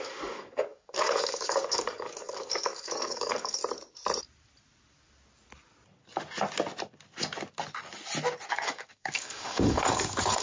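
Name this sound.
metal charms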